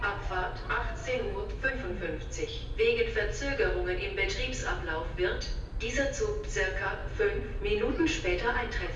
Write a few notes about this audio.
lautsprecheransage, soundmap nrw, - social ambiences, topographic field recordings